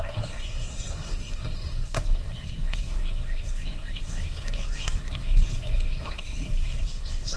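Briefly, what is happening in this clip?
Turkey calling.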